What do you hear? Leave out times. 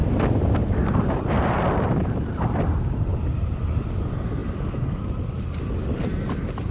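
Wind buffeting the microphone of a camera riding on an electric mountainboard, over a steady rumble from the board's wheels rolling on a dirt trail. A thin pitched whine rises and falls now and then, as the board speeds up and slows.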